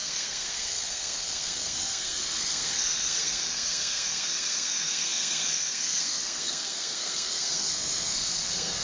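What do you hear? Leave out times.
Kranzle 1122TST electric pressure washer spraying water over a car, a steady loud hiss of spray with a faint hum beneath.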